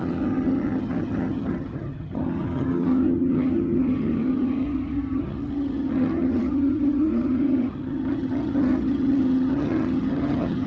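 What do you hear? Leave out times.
KTM 250 XC-F dirt bike's four-stroke single-cylinder engine running down a dirt trail, the revs rising and falling as the throttle is worked and gears change. It gets louder.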